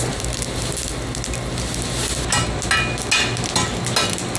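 Steel shovel working through a bed of glowing charcoal: a steady hiss at first, then about six sharp clinks of charcoal and metal, roughly two a second, in the second half.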